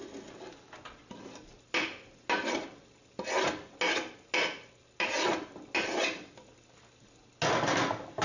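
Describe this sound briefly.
Minced garlic being scraped off a wooden cutting board into a pot of onions sautéing in oil: a run of quick scraping strokes.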